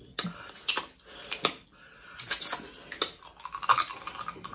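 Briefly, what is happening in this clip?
Dungeness crab being eaten close to the microphone: chewing, with irregular sharp clicks and cracks from the shell being broken and picked apart.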